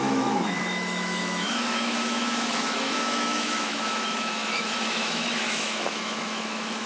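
Heavy diesel engine of paving machinery running at high speed. About half a second in, its pitch drops as it slows, and it settles to a steady lower hum, with passing street traffic behind it.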